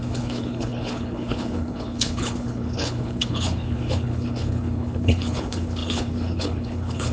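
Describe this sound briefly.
A person chewing a crunchy raw vegetable salad, with many short crisp crunches close to the microphone, over a steady low hum.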